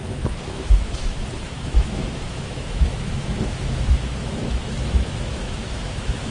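Steady rain with low rumbles of thunder, and soft low thuds about once a second.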